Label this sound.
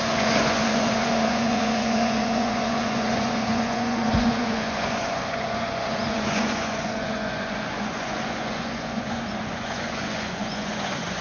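outboard motor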